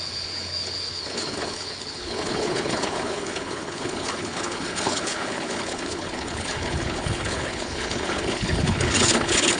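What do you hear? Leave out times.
Scratch-built RC bulldozer's drive running as it crawls forward on its tracks, pushing a blade load of sand.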